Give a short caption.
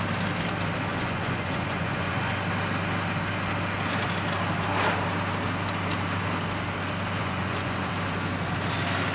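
Car engine hum and road noise heard from inside the cabin while driving, steady.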